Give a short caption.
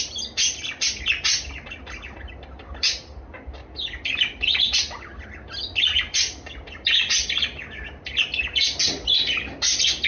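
Budgerigar chirping.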